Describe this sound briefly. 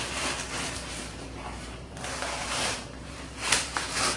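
Fresh banana leaf rustling and tearing as it is pulled away from its stalk by hand.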